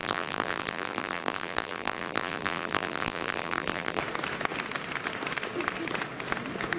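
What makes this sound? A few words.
applause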